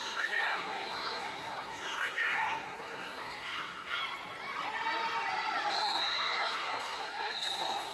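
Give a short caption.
Wrestling shoes squeaking on the mat during a wrestling bout: many short squeaks, on and off throughout. Shouting voices and the din of a large hall lie under them.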